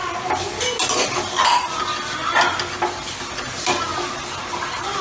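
Metal ladle stirring and scraping mushrooms and masala in a pressure cooker pan over a steady sizzle of frying, with a few sharp clinks of the ladle against the pot.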